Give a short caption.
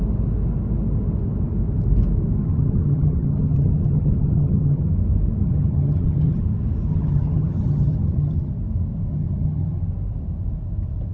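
Car driving on city streets.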